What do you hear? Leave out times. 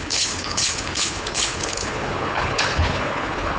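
Socket ratchet with a 10 mm socket clicking in quick runs while the bolts holding the ignition coils are unscrewed.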